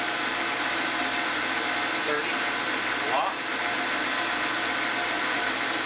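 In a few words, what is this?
metal lathe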